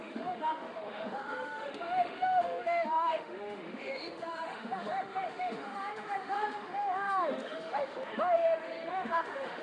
Ob. Königsstraße, Kassel, Germany - A postcard from Kassel
Tascam DR-05 + Soundman OKM I
Hessen, Deutschland, 7 August 2022